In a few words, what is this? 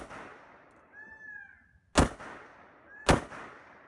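rifle gunshot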